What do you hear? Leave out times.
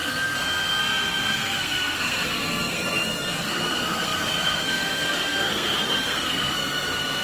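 Rotovac rotary extraction wand running on carpet, fed by a truck-mounted hot-water extraction machine: a steady high-pitched vacuum whine over a rush of air.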